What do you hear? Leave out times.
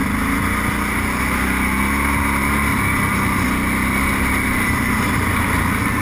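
ATV engine running at a steady speed while the machine rides a gravel trail.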